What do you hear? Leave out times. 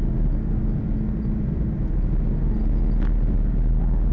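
Airbus A330's wing-mounted turbofan engine running steadily, heard from inside the passenger cabin as a loud, even rumble with a low hum.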